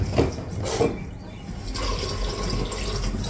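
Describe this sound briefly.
Water running from a kitchen tap into a sink, with a few knocks from things being handled.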